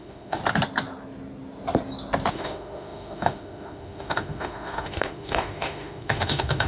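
Computer keyboard keys being tapped: scattered, irregular clicks in small groups with pauses between.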